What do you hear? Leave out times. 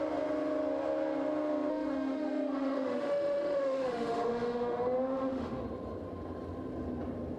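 Drag-racing motorcycle engine held at high revs during a burnout.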